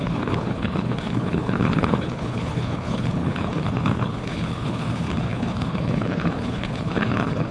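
Steady rushing noise of a handheld Bunsen burner's gas flame, heating a test tube.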